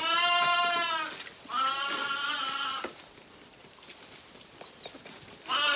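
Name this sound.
lamb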